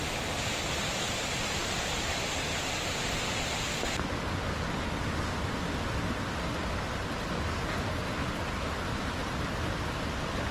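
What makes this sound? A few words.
hot spring water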